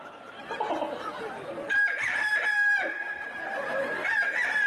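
A rooster's cock-a-doodle-doo crow starting about one and a half seconds in, its last note held steady for about three seconds.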